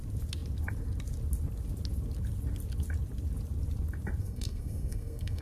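Wood fire burning in a fireplace: a steady low rumble of flames with irregular sharp crackles and pops from the burning split logs.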